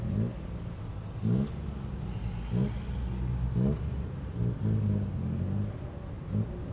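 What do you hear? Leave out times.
Tuk-tuk's small engine running in traffic, revved up in short rising pulls about half a dozen times, with road noise heard from inside the open-sided cab.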